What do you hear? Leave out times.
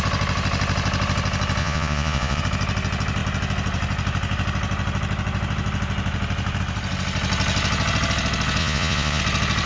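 Goldoni 933 RS DT compact tractor's diesel engine running steadily under load as it pulls a tine scarifier through the soil.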